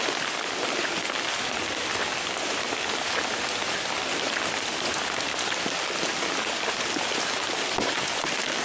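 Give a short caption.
Steady rain falling on leaves and a wet dirt road: an even hiss full of fine drop ticks.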